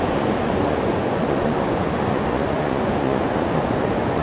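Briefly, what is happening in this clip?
Steady rush of the Seti River's whitewater churning through a narrow rock gorge.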